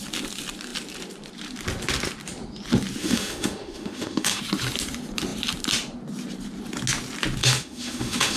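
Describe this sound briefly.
Plastic shrink-wrap film being cut, torn and peeled off a cardboard box.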